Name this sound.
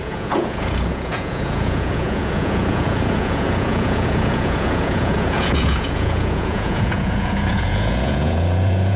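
garbage truck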